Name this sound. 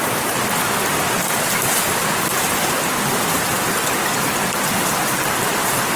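stream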